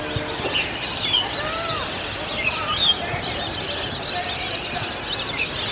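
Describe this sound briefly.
Large flock of ducks on the water calling together: a dense, unbroken chorus of many short, high chirping calls over steady outdoor background noise.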